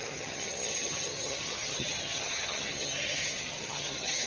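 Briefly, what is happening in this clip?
Steady rushing background of distant highway traffic.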